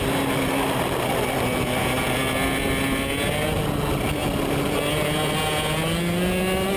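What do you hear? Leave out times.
Onboard sound of a BMB KF2 125 cc single-cylinder two-stroke kart engine at racing speed.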